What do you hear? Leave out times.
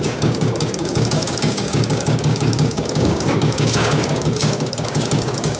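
Foosball table in play: steel rods sliding and rattling in their bearings and the figures clicking against the ball.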